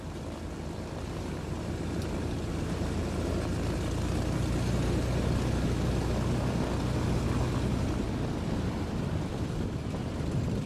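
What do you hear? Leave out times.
Piper Aerostar's twin piston engines and propellers running as the plane taxis past.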